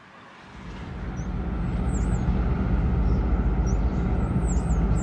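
Outdoor town ambience: a steady low rumble fades in about half a second in, with small birds chirping several times in short high calls over it.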